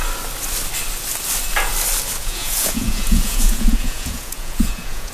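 Wind buffeting a camera microphone's furry windshield, heard as a steady low rumble, with faint rustles of walking through long grass.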